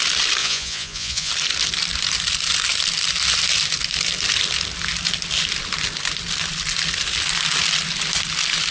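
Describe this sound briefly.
Footsteps crunching and rustling through dry, frosted leaf litter at an uneven walking pace.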